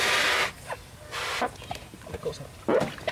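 A long breath blown into a rubber balloon, building over about a second. Then scattered small rubbery sounds, and short squeaky sounds that crowd together near the end.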